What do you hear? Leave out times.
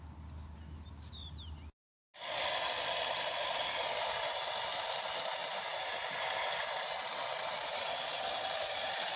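Homemade RC excavator's hydraulic power unit running.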